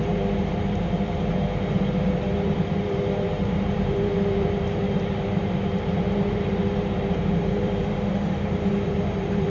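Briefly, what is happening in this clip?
Steady machine hum with a few steady tones, unchanging throughout.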